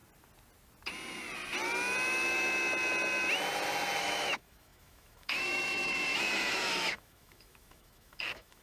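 Milwaukee FUEL cordless driver whining in two runs, a long one of about three and a half seconds that steps up in pitch and loudness partway through, then a shorter one, as it drives screws. A few light clicks follow near the end.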